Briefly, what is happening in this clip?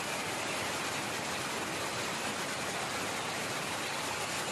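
Water pouring steadily over a low concrete weir and rushing through the foaming shallows below it, an even, unbroken rushing noise.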